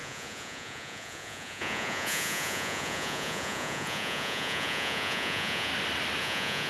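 Steady engine and road noise from riding a motorcycle behind a bus inside a road tunnel. It becomes suddenly louder about one and a half seconds in and stays loud.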